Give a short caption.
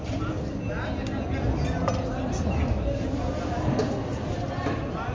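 Background voices over a low rumble, with a few scattered sharp knocks and clinks from a steel knife on a wooden chopping block as tuna is cut.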